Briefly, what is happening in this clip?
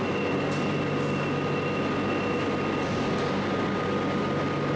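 Metro de Madrid Line 10 train running through the station.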